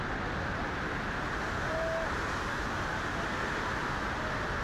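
Floodwater rushing through a dam's open radial spillway gates and crashing into the churning basin below: a loud, steady rush of falling water.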